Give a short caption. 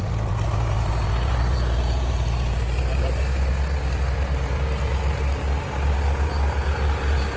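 Diesel engine of a Ford-based County four-wheel-drive tractor running under load as it pulls a reversible plough through stubble, a loud, deep steady drone.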